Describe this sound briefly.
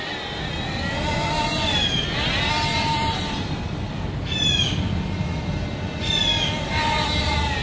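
Birds calling outdoors: repeated short arching whistled calls, joined by quick high chirps and a few rapid falling chirp series.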